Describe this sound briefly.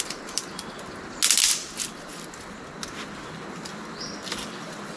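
Scattered knocks and clatters of things being handled.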